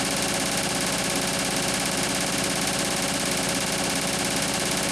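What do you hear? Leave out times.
Beko WTK104121W front-loading washing machine running with its drum turning at a constant speed: a steady motor whirr and hum with a fixed pitch and unchanging loudness.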